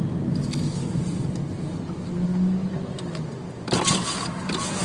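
Low rumble of a car driving, heard from inside the cabin, with a louder broad hiss that comes in suddenly about four seconds in.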